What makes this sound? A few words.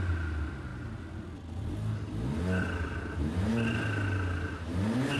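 car engine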